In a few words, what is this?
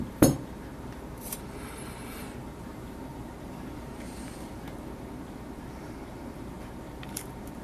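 tape handling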